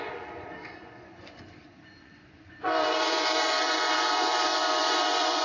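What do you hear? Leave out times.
Amtrak Siemens Charger diesel locomotive sounding its horn for the crossing.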